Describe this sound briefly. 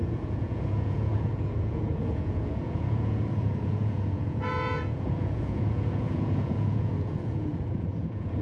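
Cummins ISL9 diesel engine of a 2012 NABI 416.15 transit bus running steadily, heard from on board as a low drone.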